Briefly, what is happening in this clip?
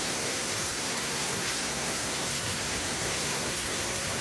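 Steady hiss of rushing, falling water.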